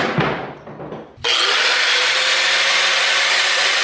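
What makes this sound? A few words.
angle grinder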